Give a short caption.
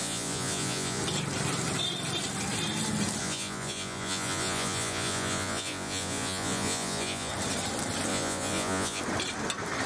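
Egg, tomato and chicken sizzling in a large iron wok, stirred and scraped around by a long metal spatula, with frequent quick scrapes and clicks of metal on the pan over a steady frying hiss.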